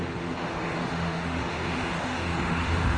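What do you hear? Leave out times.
Twin-turboprop airliner (an ATR) running on the runway, a steady propeller drone with a low hum of several even tones.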